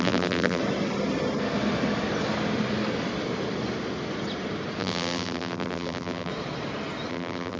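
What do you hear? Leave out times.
Steady road traffic noise from cars passing on an adjacent road.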